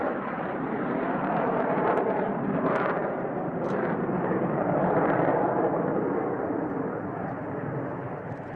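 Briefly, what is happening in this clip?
Twin J79 turbojets of an F-4EJ Kai Phantom II in a steep high-rate climb just after takeoff.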